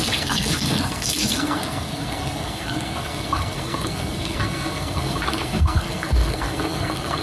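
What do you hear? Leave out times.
Bathroom sink tap running, with irregular splashing as water is scooped up to wash the face, and a few dull knocks.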